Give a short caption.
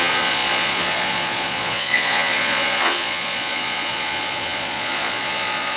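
Electric meat band saw running with a steady whine.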